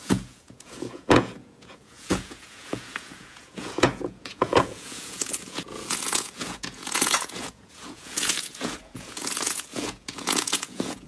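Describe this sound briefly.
Airy white inflated slime studded with foam beads being pressed and squeezed by hand, giving dense, irregular crackling and tearing sounds as its air pockets give way.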